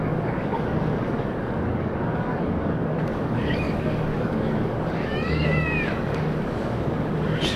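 Steady outdoor night ambience, a low hum under an even hiss, with one short high-pitched cry rising and falling about five and a half seconds in.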